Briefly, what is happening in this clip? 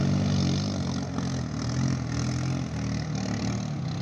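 Off-road vehicle engine running steadily at low revs, its note wavering slightly.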